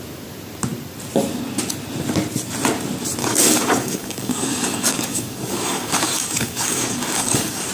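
Pages of a spiral notebook with tape-laminated paper cutouts being handled and turned: soft paper rustling and plastic-film crinkling with light taps, and one sharper snap about three seconds in.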